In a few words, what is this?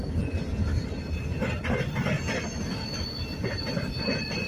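freight train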